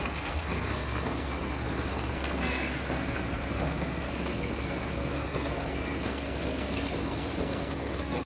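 A fountain's single water jet splashing steadily into its round stone basin, with a low rumble underneath. The sound cuts off abruptly near the end.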